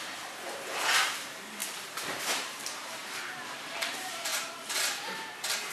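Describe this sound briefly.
Light handling sounds: a run of soft rustles, scrapes and small knocks as material is smoothed and positioned by hand on a sewing-machine bed.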